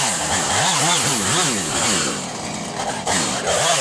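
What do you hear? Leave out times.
Husqvarna chainsaw running and cutting limbs, its revs rising and falling over and over.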